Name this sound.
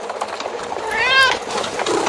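cat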